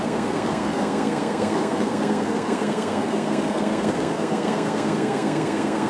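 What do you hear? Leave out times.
Steady running noise of a fishing trawler's deck machinery with a constant low hum, mixed with the continuous wet rush of fish sliding out of the trawl net into the hopper.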